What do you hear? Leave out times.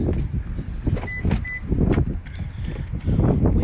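Wind buffeting the phone's microphone, a heavy low rumble throughout, with a woman's voice talking under it.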